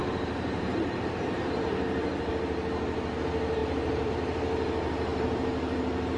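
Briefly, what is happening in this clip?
JR West DEC741 diesel-electric inspection train departing and rolling past at low speed, its engines giving a steady drone.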